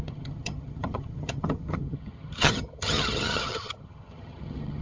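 Hand tools working the bolts that hold a lawnmower engine's electric starter motor: scattered metal clicks, a sharp clank about two and a half seconds in, then about a second of rapid ratcheting rasp as a bolt is loosened, over a low steady rumble.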